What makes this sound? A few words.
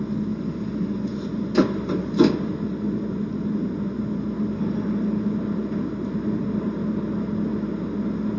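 casino chips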